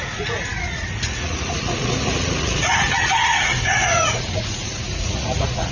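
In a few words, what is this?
rooster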